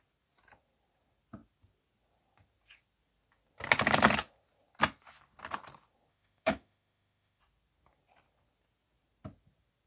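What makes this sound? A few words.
playing cards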